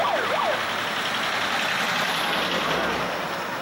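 Police car siren wailing up and down and fading out within the first second, followed by the steady rushing noise of vehicles driving past.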